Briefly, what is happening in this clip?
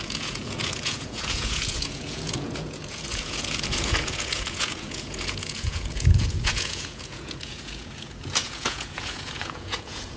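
Tissue paper rustling and crinkling as gloved hands fold and crease it around a package.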